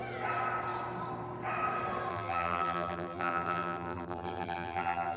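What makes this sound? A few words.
dog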